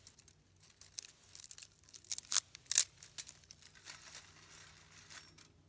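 Handfuls of small dry twigs being snapped and crunched by hand and packed into a small metal folding camp stove: a run of sharp cracks and crackles, loudest two to three seconds in.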